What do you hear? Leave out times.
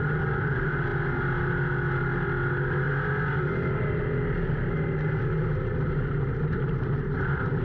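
Ford Crown Victoria's V8 race engine running hard under racing load, heard from inside the car's cockpit, its note rising and falling a little as the throttle changes through the laps.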